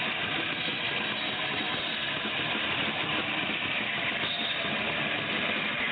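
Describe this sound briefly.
Crust punk band playing live: a loud, unbroken wall of distorted guitar and drums, badly distorted by an overloaded camera microphone.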